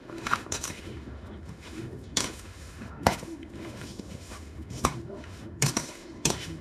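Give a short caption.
Pork chunks being tossed by hand in marinade in a stainless steel bowl.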